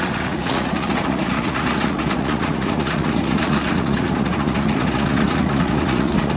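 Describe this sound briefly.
Steady, continuous machine rumble with a hiss over it.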